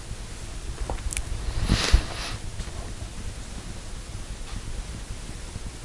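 Steady background noise of a home voice recording, a low hum with faint hiss. A short rustle comes about two seconds in.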